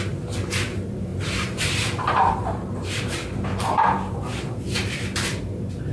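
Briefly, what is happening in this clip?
Wooden furniture and boards being handled in a cramped room.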